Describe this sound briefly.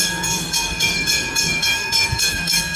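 Westinghouse hybrid level-crossing bells ringing in a fast, steady beat while the crossing is activated.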